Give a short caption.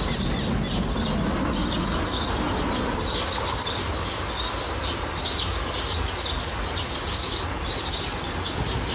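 Small birds chirping again and again over steady outdoor background noise.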